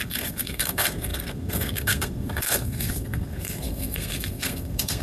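Scissors snipping through a spent rosin-press filter bag puck: scattered faint, sharp snips, the clearest about two and a half seconds in and two close together near the end.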